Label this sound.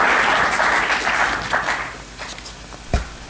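applause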